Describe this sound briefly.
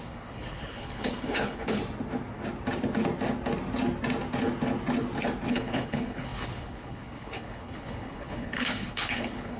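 Screws being driven into a cassette deck's case and wooden side cheeks with a screwdriver.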